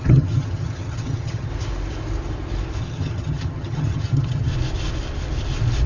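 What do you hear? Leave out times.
Handling sounds of a phone repair: scattered light taps, clicks and rubbing as the new back glass is pressed onto the iPhone X frame and wiped with a tissue.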